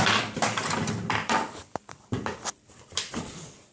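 Plastic step stool being lifted and knocked against a wooden tabletop by a toddler: a run of bumps and scrapes, with a sharp knock about two seconds in.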